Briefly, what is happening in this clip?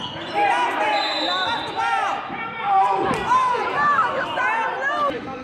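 Indoor basketball game on a hardwood gym floor: the ball bouncing, with many short sneaker squeaks as players run and cut. It echoes in a large hall, with players' voices calling out.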